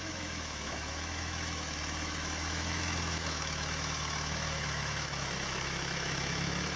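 Isuzu Trooper 4x4's engine running steadily under load as it crawls up a dirt track and passes close by, growing a little louder and rising slightly in pitch near the end, over a steady hiss.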